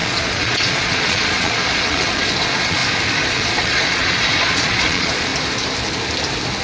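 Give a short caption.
Heavy rain falling steadily on a wet street and grass: a constant hiss with scattered sharp ticks of single drops landing.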